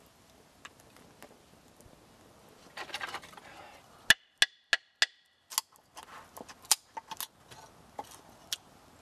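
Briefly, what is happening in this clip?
Sharp wooden knocks and cracks as a knife is batoned down through a stick of split ash to split it smaller.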